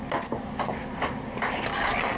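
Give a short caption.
Steel brick trowel scraping wet mortar across a brick course, with bricks rasped into the mortar bed and tapped into place, in quick irregular strokes over a steady low hum.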